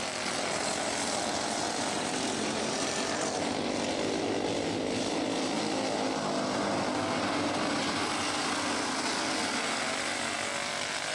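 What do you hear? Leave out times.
A pack of dirt-oval racing karts with small single-cylinder flathead engines running at racing revs. Several engines overlap, their pitches bending up and down and swelling and fading as the karts pass and go around the track.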